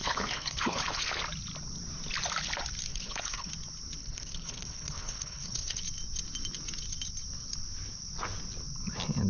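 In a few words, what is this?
fish splashing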